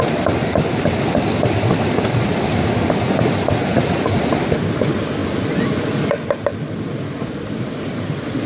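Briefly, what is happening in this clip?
Pestle pounding in a mortar, making the pepper sauce: quick, irregular sharp knocks over a steady hiss of octopus steaming on a hot rock.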